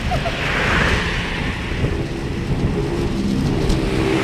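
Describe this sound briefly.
Wind rumbling on the microphone while riding along a road.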